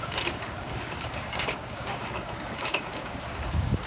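12 horsepower Field-Brundage stationary gas engine running, with a steady low rumble and a sharp mechanical click about every second and a quarter.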